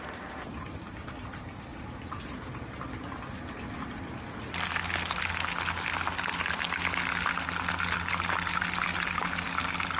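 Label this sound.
frying pan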